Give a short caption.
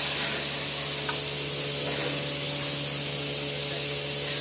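Maxi roll paper machine running: a steady mechanical hum with hiss.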